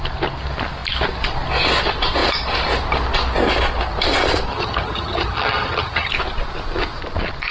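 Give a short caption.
Close-miked chewing and crunching of a mouthful of small fried fish, green chili and rice, with many quick crackles and clicks.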